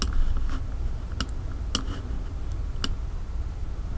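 Computer mouse clicking, a handful of sharp single clicks a second or so apart, over a faint steady low hum.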